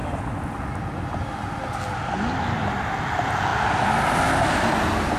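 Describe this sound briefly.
Road traffic passing on a multi-lane road: cars and a pickup go by one after another, tyre and engine noise swelling and fading with each pass.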